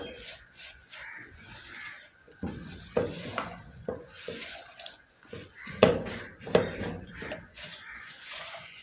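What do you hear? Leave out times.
Silicone spatula scraping and tapping on a non-stick frying pan, stirring grated radish that is being dry-fried in ghee, over a soft sizzle as the radish's water cooks off.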